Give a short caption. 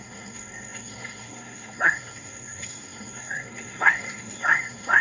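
Steady high buzzing of insects, with a string of short, quick chirping calls from an animal.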